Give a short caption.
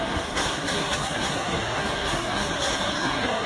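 Loaded bauxite ore wagons of a long freight train rolling past at close range: a steady, loud noise of steel wheels running on the rails.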